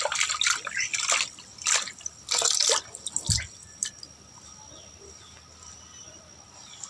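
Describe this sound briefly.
Hands swishing and squeezing leafy greens in a pot of water as they are washed, splashing in irregular bursts with quiet pauses between.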